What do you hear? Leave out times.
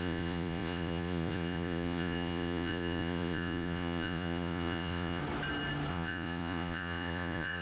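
Freight train rolling past with wheels clacking over the rail joints, while an approaching CSX diesel locomotive sounds its air horn in four blasts, the last the longest.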